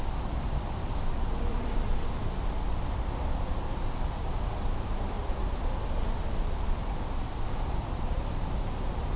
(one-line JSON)
{"title": "Port Meadow, Oxford, UK - Quiet birds and flies and loud trais and planes on Port Meadow", "date": "2015-07-23 19:00:00", "description": "This is the sound in a quiet corner of Port Meadow; one of the many places in Oxford which is extremely rural and where county life meets city life. Horses and cattle graze on the meadow; folk enjoy swimming and boating on the Thames; many people enjoy walking on the green; and large trains pass on the rail line directly next to it. In this recording I was trying to capture something of the ambience of this place; a very simple recording made with EDIROL R-09 in the grass underneath a tree.", "latitude": "51.77", "longitude": "-1.28", "altitude": "59", "timezone": "Europe/London"}